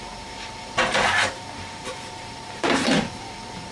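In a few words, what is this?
bin lid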